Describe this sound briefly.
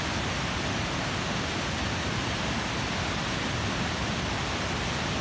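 Water pouring over a concrete dam spillway: a steady, even rush of falling water.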